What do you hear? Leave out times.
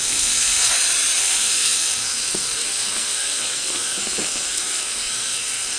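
Vintage color tube television powering up after a flyback repair.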